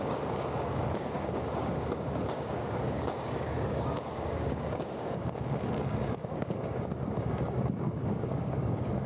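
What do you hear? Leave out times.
Motorcycle riding along a road: the engine runs steadily under a constant rush of wind on the microphone.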